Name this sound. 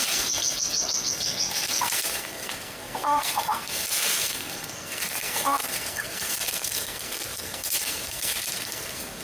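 chicken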